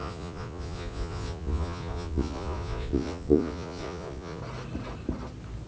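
Marker pen writing on a whiteboard: faint strokes with a few short taps as the tip meets the board.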